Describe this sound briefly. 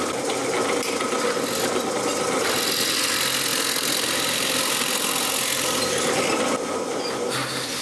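Benchtop drill press running steadily while its twist bit bores a row of holes into a wooden strip.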